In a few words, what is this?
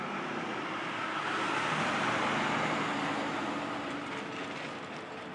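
street traffic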